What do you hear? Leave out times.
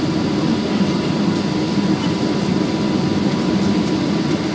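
Steady cabin hum inside a Boeing 757 as it taxis, the engines at idle under the air-conditioning noise, with a faint steady tone.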